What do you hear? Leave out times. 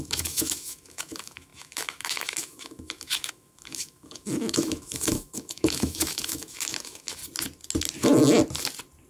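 A sheet of origami paper rustling and crinkling as hands fold its four corners in to the centre and press the creases down. The noises are irregular.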